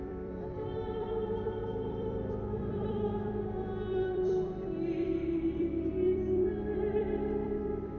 Duomo di Catania, Piazza Duomo, 95121 Catania CT, Italia (latitude: 37.50238 longitude: 15.08786)
si canta per lottava di S. Agata